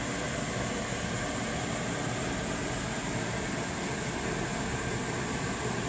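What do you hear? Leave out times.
Hybrid servo-hydraulic CNC press brake running with a steady mechanical hum.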